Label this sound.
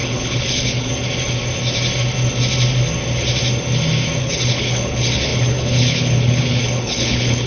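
insects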